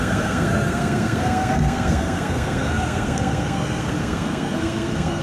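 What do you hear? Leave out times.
Electric commuter train pulling out and passing close by as it accelerates, wheels rumbling on the rails, with a motor whine that rises gently in pitch.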